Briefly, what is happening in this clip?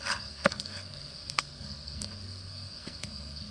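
Cleaver chopping banana blossom on a wooden cutting board.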